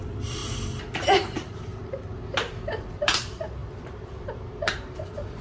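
Kitchen handling sounds: a short hiss about half a second in, then four sharp knocks and clicks a second or so apart as things are set down and handled on a stainless-steel counter, over a faint steady hum.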